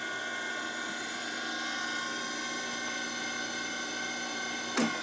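A rebuilt 2 hp, 3600 RPM three-phase spindle motor on a surface grinder runs with a steady, even whine, sounding healthy after its bearing rebuild. Near the end a sharp click sounds as the stop button is pressed, and the whine begins to fall as the motor starts to coast down.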